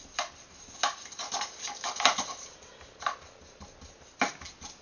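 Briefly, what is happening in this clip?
Paintbrush stirring and tapping in a white plastic paint palette well, mixing brown craft paint with water and floating medium: faint, scattered light taps and clicks.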